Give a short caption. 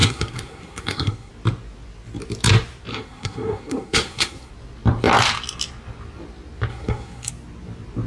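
Irregular sharp clicks and light knocks of steel pliers and small metal gears as the planet gears and planet carrier are picked out of a Bosch GSB 18V-EC cordless drill's planetary gearbox and the parts are set down.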